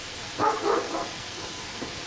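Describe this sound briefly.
A dog barking faintly, in a few short barks.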